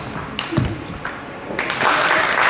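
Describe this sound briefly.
Table tennis rally.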